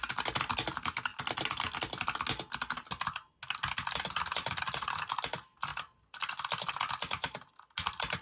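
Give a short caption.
Typing on a Razer Huntsman Quartz keyboard's opto-mechanical switches.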